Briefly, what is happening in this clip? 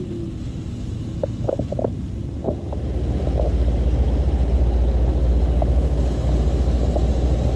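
A motor engine droning steadily in the background.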